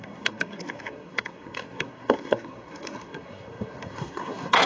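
Light, irregular clicks and taps, several a second, thinning out after about two and a half seconds, over a faint steady hum; a brief rustle near the end.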